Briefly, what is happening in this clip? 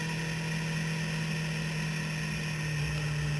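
Suzuki GSX-R sportbike's inline-four engine heard from on the bike: it pulls up through the revs with a few quick dips in pitch at gear changes.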